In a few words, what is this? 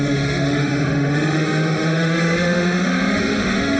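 race car engine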